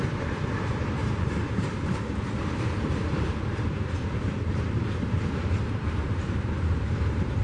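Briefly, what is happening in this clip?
Double-stack intermodal freight train passing close by: a loud, continuous noise of steel wheels running on the rails under the container well cars.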